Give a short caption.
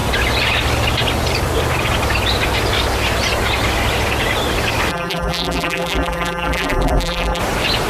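Many small birds chirping and singing at once, a dense chorus of short overlapping calls, with a low steady rumble underneath for much of the time.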